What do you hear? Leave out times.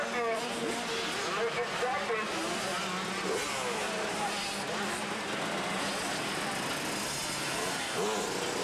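Motocross bike engines revving up and down in pitch as riders take a jump on a dirt track, over a steady low drone.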